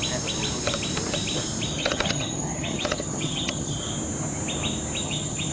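Birds chirping in quick runs of short repeated notes over a steady, high-pitched insect drone, with a few sharp clicks about one and a half and two and a half seconds in.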